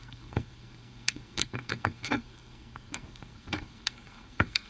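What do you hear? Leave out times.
Irregular small ticks and scrapes of a pointed knife blade scratching the insulating film off one track of a flexible flat cable against a metal plate, exposing the copper track.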